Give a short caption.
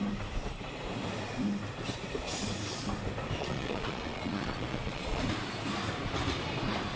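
Freight train's wagons rolling past at speed, wheels clattering over the rail joints in a continuous clickety-clack.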